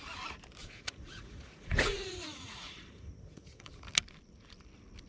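A fishing rod and reel making a cast: a swish about two seconds in as line pays out, with a whine from the spinning spool that falls in pitch as it slows. About two seconds later comes a single sharp click.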